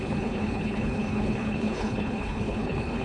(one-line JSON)
{"title": "CHUV, Lausanne, Suisse - MetroM2 inside from CHUV to Flon", "date": "2017-08-08 20:43:00", "description": "MetroM2_inside_from_CHUV_to_Flon\nSCHOEPS MSTC 64 U, Sonosax préamp, Edirol R09\nby Jean-Philippe Zwahlen", "latitude": "46.53", "longitude": "6.64", "altitude": "579", "timezone": "Europe/Zurich"}